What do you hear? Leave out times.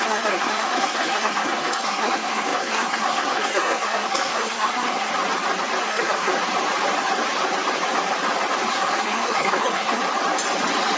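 Jute and sisal rope ball winder machine running at a constant speed, its rotating winding arms and drive making a steady mechanical hum with a hiss as twisted rope is wound into a ball.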